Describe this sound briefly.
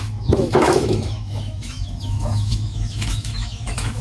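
Chickens clucking, over a steady low hum.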